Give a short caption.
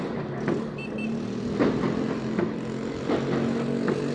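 Fireworks going off.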